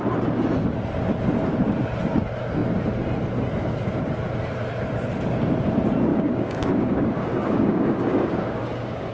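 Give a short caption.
Wind rumbling on the camcorder's microphone in gusts, over a steady low hum.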